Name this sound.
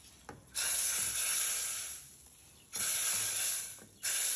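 boiling syrup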